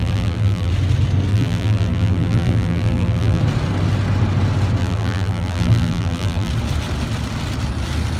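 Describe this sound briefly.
Car engine running steadily at low speed, heard from inside the cabin as a low hum, with an even hiss of tyres on the wet road.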